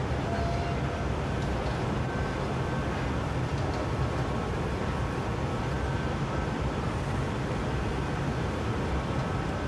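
Steady, loud roar of a glassblowing hot shop: gas burners of the glory hole and furnace running together with ventilation fans, with a low hum underneath.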